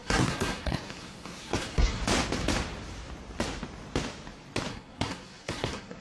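Firecrackers going off: about fifteen sharp, irregular pops, the loudest about one and a half seconds in.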